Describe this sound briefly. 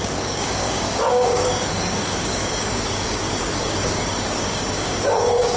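Night insect chorus: crickets chirring steadily at several high pitches, with a fine rapid pulse.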